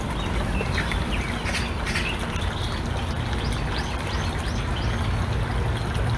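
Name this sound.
ambient noise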